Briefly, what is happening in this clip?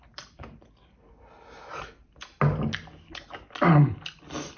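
Close-miked mouth sounds of a person eating a chicken drumstick in spicy gravy.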